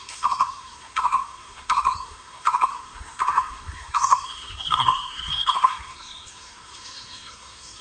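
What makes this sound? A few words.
bird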